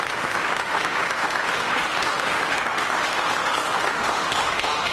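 A small seated audience clapping: steady applause, many hands at once.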